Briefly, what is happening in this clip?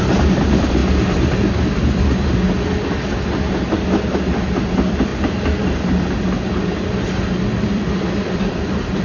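Empty ethanol tank cars of a freight train rolling by, a steady rumble of steel wheels on rail.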